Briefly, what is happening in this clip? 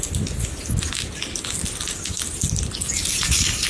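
Cooking in a pan: food sizzling, with irregular clicks and scrapes of a spatula as it is stirred.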